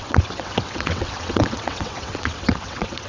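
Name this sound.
footsteps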